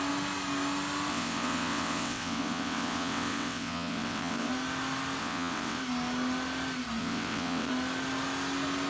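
Car engine held at high revs through a burnout, the driven tyres spinning and smoking against the pad, with a few brief dips in revs. The revs drop away near the end.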